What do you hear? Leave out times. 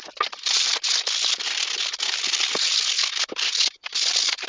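Sandpaper rubbing by hand on wooden shelf boards, a continuous scratchy hiss broken by short gaps, with light knocks of the boards being handled.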